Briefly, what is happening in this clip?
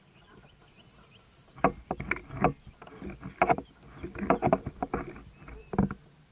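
Loud, irregular knocks and rattles against a plastic fishing kayak and its gear as a fish is fought on a bent rod from the standing kayak.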